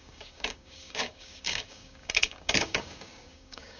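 Dishwasher tub-to-cabinet trim strip being pulled off the edge of the tub, heard as a handful of faint, irregular scrapes and soft clicks as it comes free down the side.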